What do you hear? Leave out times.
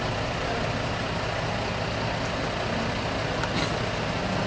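Steady vehicle engine noise with a constant low hum, and faint voices now and then.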